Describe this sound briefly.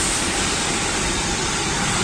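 Steam locomotive heard from on board as it moves off.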